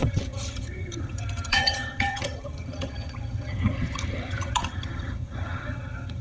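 Clicks and light knocks of a small diecast toy car being handled in a ceramic bowl. Two sharp knocks come at the very start, and a brief ringing clink about one and a half seconds in sounds like the car striking the bowl.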